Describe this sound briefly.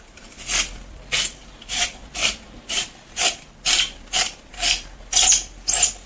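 Handheld spiralizer cutting a zucchini into noodles: a short rasping cut with each twist of the vegetable.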